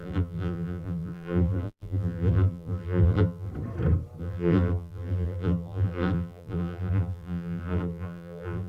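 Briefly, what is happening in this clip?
Sewer inspection camera being pushed down the drain line: a steady run of irregular low knocks, rubbing and clatter as the camera head and push cable travel along the pipe.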